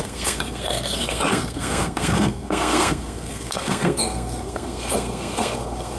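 Wooden drawer sliding open and being rummaged in: irregular wooden knocks, clicks and scraping.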